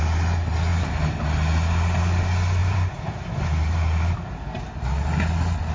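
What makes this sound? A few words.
bulldozer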